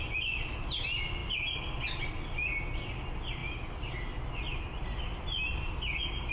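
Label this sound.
songbird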